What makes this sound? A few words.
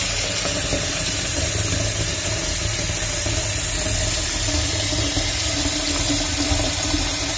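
tap water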